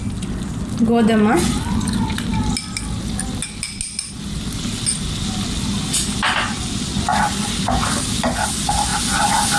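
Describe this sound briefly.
Melted butter sizzling in a non-stick wok while a spatula stirs and scrapes across the pan, with frequent sharp clicks and knocks of the utensils against the pan.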